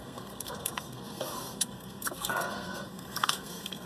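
Mouth sounds of tasting hot sauce from a plastic packet: lip smacks and sucking, with scattered small clicks and a short breathy rush about two and a half seconds in.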